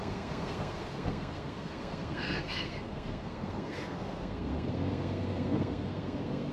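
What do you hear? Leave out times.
Vehicle driving through a shallow river ford and up a rough dirt track, heard from inside the cabin: a steady rumble of tyres churning through water and gravel.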